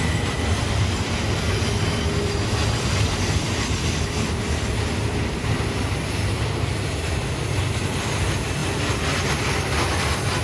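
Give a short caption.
Union Pacific double-stack intermodal freight train rolling past on curved track: a low rumble of wheels on rail that grows steadily louder.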